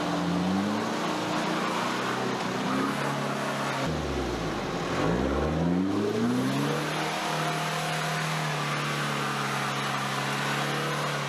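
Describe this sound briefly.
Jeep Cherokee engine revving up and falling back again and again as it is driven through deep mud and water off-road.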